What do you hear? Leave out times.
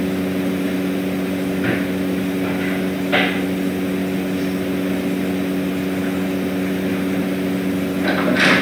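Steady mechanical room hum with a few low tones, broken by a handful of short knocks and clunks.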